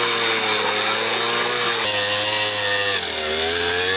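Power ice auger running while boring through ice. Its motor pitch wavers, dips about three seconds in as the bit loads up in the ice, then climbs again.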